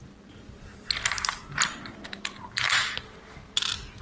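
Cuisenaire rods clicking and tapping against each other and the tabletop as they are laid out: a run of light clicks a little after a second in, more around two seconds, and the loudest near three seconds.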